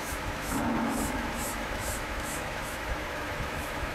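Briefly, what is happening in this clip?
Chalk on a chalkboard.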